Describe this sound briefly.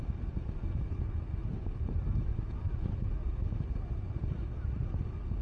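Beach ambience: a steady low rumble with faint voices in the background and a few soft clicks.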